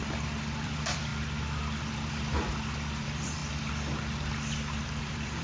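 Pool return jet splashing and trickling into the water as a steady hiss, over a steady low hum. A sharp click sounds about a second in, and a softer knock about two and a half seconds in.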